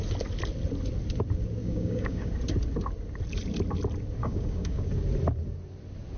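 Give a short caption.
Wind rumbling on the microphone over a fishing kayak, with scattered light clicks and knocks from the rod, reel and kayak gear.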